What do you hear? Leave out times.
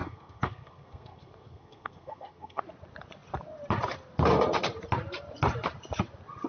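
A basketball bouncing on a concrete court: a handful of sharp, irregularly spaced thuds before a shot.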